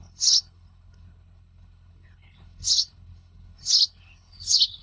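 An animal giving five short, high-pitched chirps at uneven gaps, the last two close together near the end, over a faint low hum.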